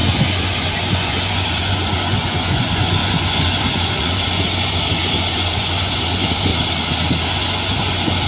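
New Holland TC56 combine harvester's diesel engine running steadily at working speed while its unloading auger pours sunflower seed onto a tarp.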